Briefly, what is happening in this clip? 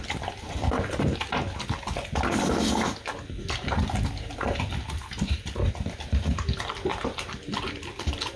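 A boxer dog eating egg off a plate on the floor: steady, irregular chewing, smacking and licking, with the plate knocking and sliding as she pushes it with her muzzle.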